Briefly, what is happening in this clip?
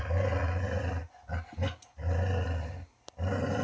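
A dog growling.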